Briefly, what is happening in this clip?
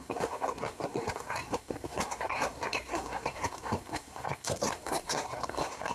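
A person chewing a thick chunk of smoked pork neck close to a clip-on microphone: a dense, uneven run of small wet clicks and smacks of the mouth.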